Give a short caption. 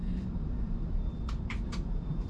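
Inside a TTC streetcar in motion.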